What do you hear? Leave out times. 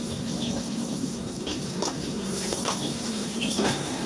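Eating sounds as hands pull apart and pick at a sauce-covered ham hock: scattered short wet smacks and clicks. Under them runs a steady hiss with a low hum.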